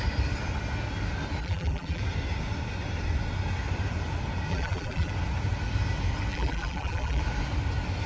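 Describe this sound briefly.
Double-stack intermodal freight train's container cars rolling past steadily: a continuous low rumble of wheels on rail.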